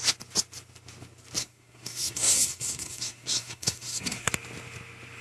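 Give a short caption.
Light taps, rubs and scrapes of a hand touching a 3.5-inch WD Caviar Green hard drive and its open WD My Book enclosure, over a faint steady hum.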